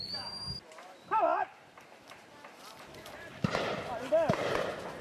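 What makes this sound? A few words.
whistle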